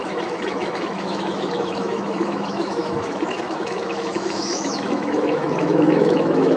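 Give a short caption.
Steady trickling, running-water noise, with a few short high chirps.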